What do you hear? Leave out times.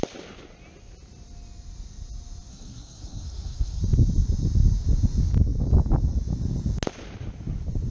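AR-15 rifle firing single shots.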